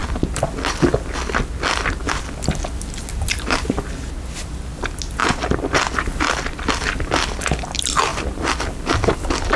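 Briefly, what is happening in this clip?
Close-miked eating of jjolmyeon, spicy cold chewy noodles with bean sprouts: a long run of wet crunching, chewing and biting, with noodle slurps and chopsticks stirring the sauced noodles in the bowl.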